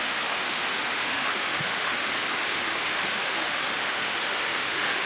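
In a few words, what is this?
ambience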